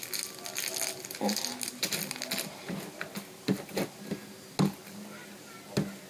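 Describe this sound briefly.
Crinkly packet wrapper rustling and crackling as it is handled and squeezed, with scattered clicks.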